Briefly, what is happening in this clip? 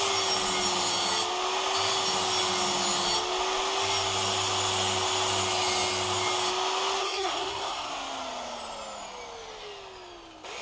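Electric angle grinder with a flap disc grinding the cutting edge of a steel lawn mower blade to sharpen it: a steady motor whine under the rasp of the grinding.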